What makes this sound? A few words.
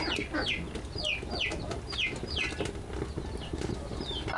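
knife chopping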